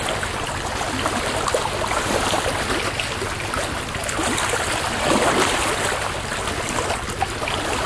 Lake shore, Kariba Lake, Sinazongwe, Zambia - rigs moving out on the lake for the night...
Kapenta fishing is big business at Kariba lake; for three weeks every months, the lake is filled with kapenta rigs fishing; in fact, from far away, a newcomer may think there's a big city out there in the dark; only one week over the full moon, there's quite; fishing is not permitted; each rig has at least two generators running, one to lift the net the other for movement of the rig...
Southern Province, Zambia, 7 July 2018